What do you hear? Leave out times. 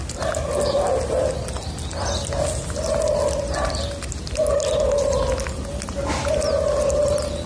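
A tabby cat eats wet cat food from a plastic dish close to the microphone.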